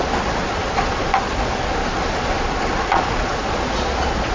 from/behind window, Mladinska, Maribor, Slovenia - raindrops onto porcelain cups, plates, shelf ...